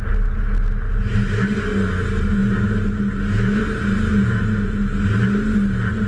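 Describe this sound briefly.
Ford 5.0 L (302) V8 exhaust of a 1995 F-150 under way, loud, its pitch rising and falling over and over with the throttle.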